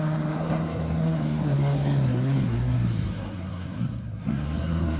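Off-road jeep engine pulling uphill: steady at first, then revving up and down several times, the pitch rising and falling, with a brief break in the note about three and a half seconds in.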